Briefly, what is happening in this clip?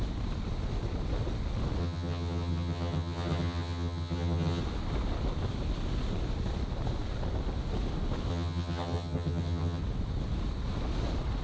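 Wind buffeting the microphone: a loud, steady low rumble with constant gusty flutter.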